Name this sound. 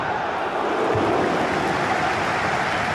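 outdoor ambience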